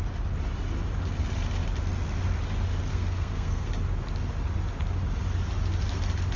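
Steady outdoor background noise, mostly a low rumble with a faint hiss above it and no distinct events.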